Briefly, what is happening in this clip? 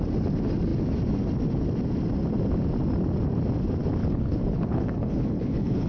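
Scooter riding noise at highway speed: steady, heavy wind buffeting on the microphone over the rumble of the road and the scooter.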